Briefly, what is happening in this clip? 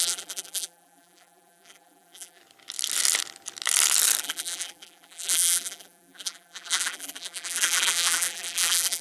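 Small marbles rattling inside a hard clear plastic container shaken by hand, in short bursts of shaking separated by brief pauses.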